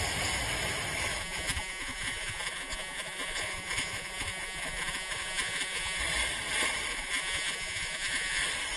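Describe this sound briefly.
Water rushing and splashing along the hull of a 470 sailing dinghy moving fast, with wind buffeting the microphone as a steady low rumble.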